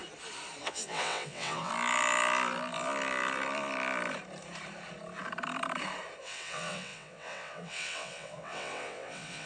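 Lions attacking an African buffalo, with animal cries and growls. About one and a half seconds in, one long drawn-out pitched call lasts some two and a half seconds and is the loudest sound.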